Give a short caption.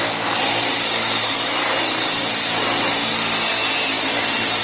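Electric angle grinder fitted with a polishing pad running steadily, its abrasive disc working along the edge of a granite countertop, with a constant high whine over the motor hum.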